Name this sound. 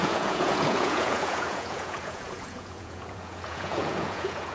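waves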